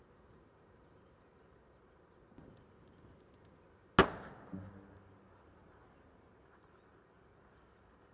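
A single loud bang about halfway through, followed by a rolling echo that dies away over about a second, over a steady low background hiss.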